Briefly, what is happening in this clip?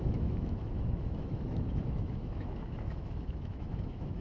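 Bicycle rolling over a rough gravel and dirt track: tyres crunching over stones and the bike rattling, with wind buffeting the microphone.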